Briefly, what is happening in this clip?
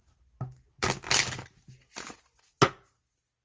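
A deck of oracle cards being taken up and handled on a table: a handful of sharp taps and knocks, with short rustling bursts of cards being shuffled.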